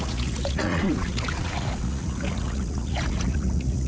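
Shallow water sloshing and dripping around a wading man's legs and a wet cast net as he gathers it for a throw, over a steady low wind rumble on the microphone. A louder splash comes about a second in.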